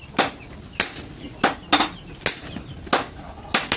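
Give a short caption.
Hand hammer striking red-hot steel on a small post anvil while forging a cleaver blade.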